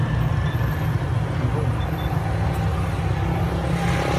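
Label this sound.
vehicle engine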